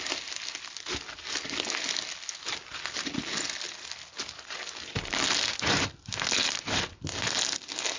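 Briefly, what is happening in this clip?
Clear slime mixed with iridescent glitter pieces being squeezed, folded and stretched by hand, giving a continuous crinkly crackle of fine pops and squelches.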